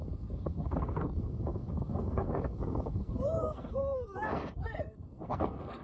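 Wind buffeting the phone's microphone in a loud, continuous low rumble. About three and a half seconds in, a few short wordless vocal sounds rise and fall in pitch over it.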